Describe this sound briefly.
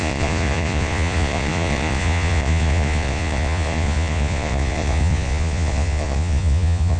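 QSY-class diesel locomotive 5212 of the State Railway of Thailand runs past hauling a passenger train.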